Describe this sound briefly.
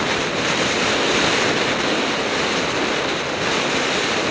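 Wind buffeting the camera's microphone on a road bike descending at speed.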